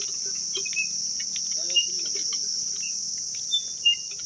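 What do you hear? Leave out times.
Insects droning steadily at a high pitch.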